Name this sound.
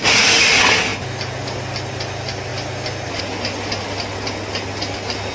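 ticking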